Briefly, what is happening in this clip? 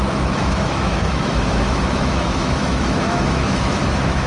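Steady low drone of construction machinery engines running, with an even rushing noise over it.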